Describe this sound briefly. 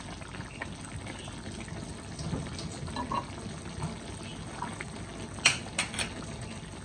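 Cassava leaves in broth simmering in a wok, a steady bubbling hiss, with a spatula stirring and scraping the wok now and then.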